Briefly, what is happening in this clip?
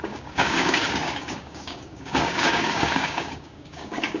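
Plastic bag crinkling and rustling in irregular bursts as frozen dumplings are taken out of it and put into a pan of ramen.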